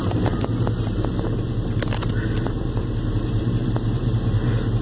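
Dodge Ram pickup heard from inside the cab while driving slowly: a steady low engine and road hum, with a few faint clicks from the cab.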